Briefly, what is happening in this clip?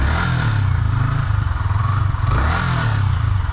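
Yamaha R15 V3 BS6's 155 cc single-cylinder engine idling steadily, heard close to the exhaust.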